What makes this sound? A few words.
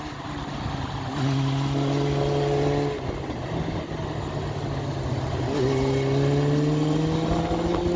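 motorcycle engine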